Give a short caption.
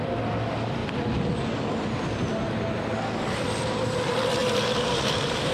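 Several racing trucks' turbodiesel engines running hard at race speed as they pass in a close pack.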